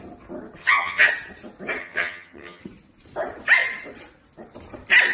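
Corgi puppy giving several short, high-pitched barks and yaps, spaced over a few seconds, warning off a husky that reaches toward its food bowl.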